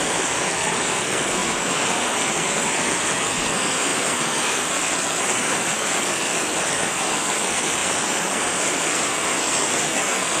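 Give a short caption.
A steady, unchanging rushing hiss, even across the range like falling water, with no other sound over it.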